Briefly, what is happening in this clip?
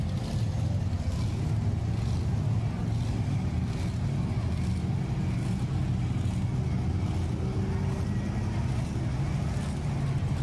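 Monster truck engine running loud with a steady low rumble.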